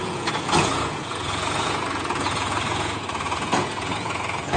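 Sonalika tractor's diesel engine running steadily, tipping trailer raised, with a few sharp knocks heard through it.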